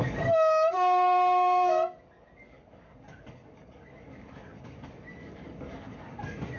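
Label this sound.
train horn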